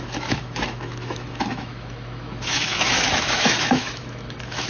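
Wrapping tissue paper in a cardboard shoebox rustling and crinkling as it is handled. Scattered light clicks come first, then a denser burst of crinkling a little past halfway, ending in a sharp tick.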